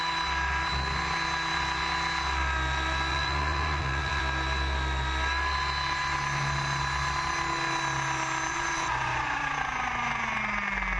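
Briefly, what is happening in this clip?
Onboard sound of an electric Align T-Rex 700 RC helicopter in aerobatic flight: the motor and gear whine holds a steady pitch over rotor and wind rumble.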